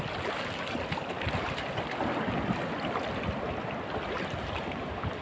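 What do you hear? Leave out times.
Shallow seawater sloshing and lapping, a steady crackly wash.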